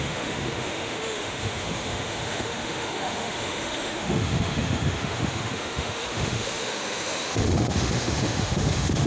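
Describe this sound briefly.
Floodwater rushing in a steady hiss, with wind buffeting the microphone in irregular low gusts.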